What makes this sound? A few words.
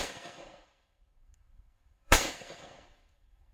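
pistol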